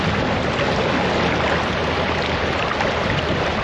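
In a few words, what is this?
sea waves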